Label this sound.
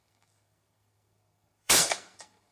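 shotgun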